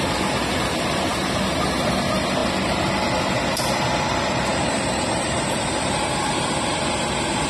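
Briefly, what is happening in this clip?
Diesel-electric locomotive idling while its train stands at the platform before departure, a steady engine hum.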